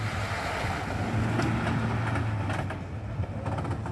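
Ford Ranger Raptor pickup's 2.0-litre twin-turbo diesel engine running steadily under load as the truck drives through mud and over dirt, with tyre and mud-splash noise over the engine hum. Scattered sharp clicks come about halfway through and again near the end.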